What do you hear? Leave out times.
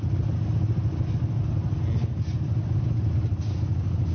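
Steady low rumble of a running motor vehicle.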